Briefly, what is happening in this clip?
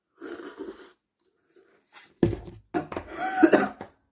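A man reacting to a mouthful of very spicy noodles with wordless vocal sounds: a breathy gasp.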